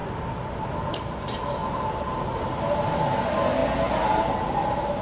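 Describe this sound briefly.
Road traffic at a city intersection.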